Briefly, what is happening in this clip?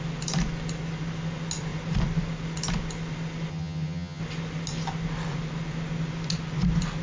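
Irregular clicks of a computer mouse and keyboard being worked, a few of them louder, over a steady low hum.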